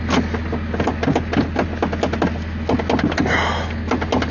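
Snow being brushed off a vehicle's hood by hand: irregular crunching and scraping strokes, with one longer swish about three and a half seconds in.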